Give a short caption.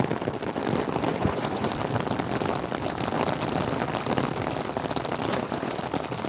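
Steady rain falling on pine trees and hillside scrub: an even, dense hiss of drops.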